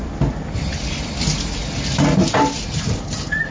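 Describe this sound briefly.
Kitchen knife cutting tomatoes on a cutting board.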